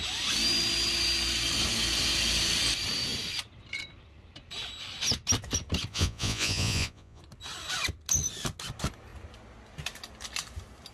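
DeWalt cordless drill running steadily into the top rail of a steel security-door frame for about three and a half seconds, then a string of short bursts and sharp clicks, with a few scattered clicks near the end.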